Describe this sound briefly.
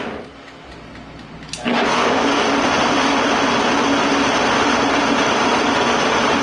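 Vitamix blender pureeing a mole sauce of sautéed onion, garlic, spices and vegetable stock, running with a steady motor whir.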